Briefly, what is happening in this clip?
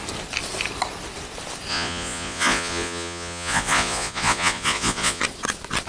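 FoxEdge Atrax folding knife whittling a point on a small wooden stick: faint, scattered scrapes and shaving cuts.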